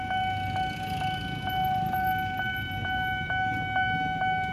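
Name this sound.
crossing alarm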